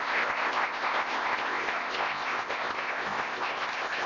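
Large audience applauding, a steady dense patter of many hands clapping.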